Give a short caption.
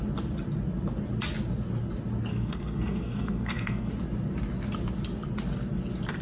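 Cooked crab shells cracking and being picked apart by gloved hands, with wet chewing.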